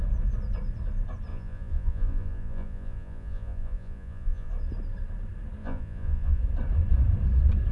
Pasiliai, Lithuania, metallic fence
strong metallic fence quarding living area of european bisons. contact microphones recording